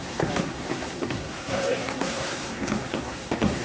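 Irregular footsteps and knocks of people walking down a stair, with faint voices murmuring in the background.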